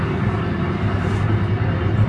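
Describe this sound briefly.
Steady low drone of propeller aircraft engines, growing gradually louder as the plane takes off, played through a show's loudspeakers.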